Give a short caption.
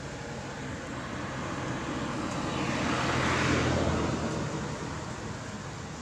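A motor vehicle passing by.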